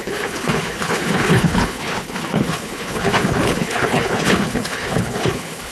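A wet sponge squeezed and worked through cleaner suds in a plastic tote: irregular wet squelches and crackling foam, picking up about half a second in.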